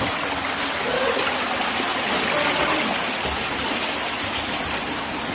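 Steady rush of a stream flowing through a cave, with faint voices under it.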